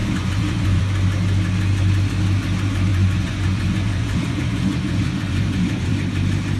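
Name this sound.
car engine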